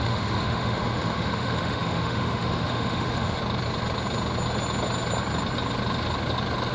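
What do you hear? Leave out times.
Scania G410 cement bulk tanker's diesel engine running steadily at low revs as the truck creeps down a slippery slope.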